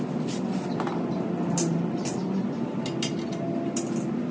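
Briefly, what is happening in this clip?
Scattered light metallic clicks and clinks of hand tools and parts being handled at a car's wheel hub, over a low steady background hum.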